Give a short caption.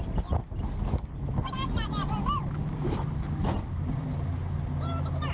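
A vehicle's engine idles with a steady low hum.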